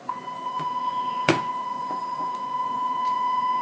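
Steady 1 kHz sine test tone from a tablet signal-generator app, starting about a quarter of a second in and then holding at one pitch. It is the audio tone used to modulate a Cobra 19 DX CB transmitter for a 100% modulation check. One sharp click comes about one and a half seconds in.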